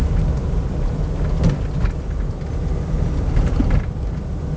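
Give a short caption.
Car engine and road rumble heard from inside the cabin while driving slowly: a steady low rumble with a faint engine hum.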